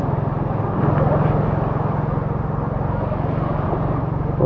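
An engine drones steadily with an even pulse, a little louder from about a second in. Near the end a person's voice calls out over it.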